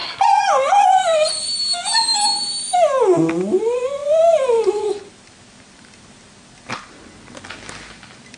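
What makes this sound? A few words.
dog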